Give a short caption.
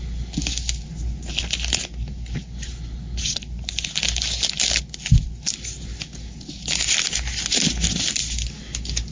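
Trading card pack wrappers being torn open and crinkled, with cards rubbing and sliding against each other: irregular papery crackling with several brief, louder tears.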